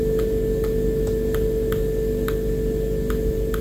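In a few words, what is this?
computer mouse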